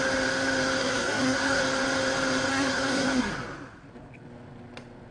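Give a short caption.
Vitamix blender running at full power, blending whole tomatoes into sauce with a loud, steady motor whine.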